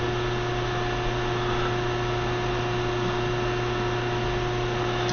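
Steady low electrical hum, with faint scraping from a tap being hand-turned in steel early on and a single small click near the end.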